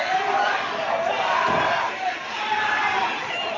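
Crowd of young people shouting and yelling over one another in a scuffle with police, with a single thud a little before the middle.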